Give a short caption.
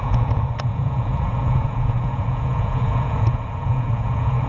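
Wind buffeting the microphone of a GoPro on a moving road bicycle: a loud, steady low rumble.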